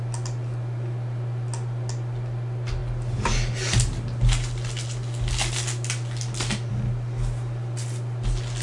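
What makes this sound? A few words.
keyboard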